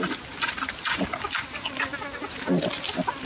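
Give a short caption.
A sow and her newborn piglets grunting softly now and then, with scattered crackles and rustles in dry leaf litter as they root. Faint overall.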